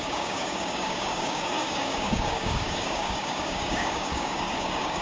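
Five waste-oil burner stoves running at once, a steady rushing noise of flame and forced air. A few low thumps of wind on the microphone come about halfway through.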